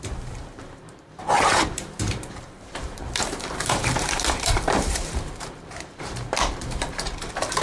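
Panini Absolute football card box being unwrapped and opened by hand: plastic wrapping and cardboard rustling, crinkling and tearing, with a few short clicks. The sounds come in scattered bursts, busiest through the middle.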